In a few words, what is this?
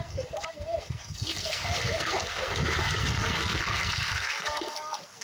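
pouring water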